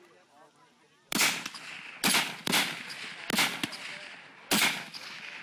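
Five rifle shots from a firing line of scoped M14 rifles in 7.62×51 mm NATO, irregularly spaced, each a sharp crack that trails off in an echo. The first comes about a second in, two more follow close together, then one near the middle and a last one near the end.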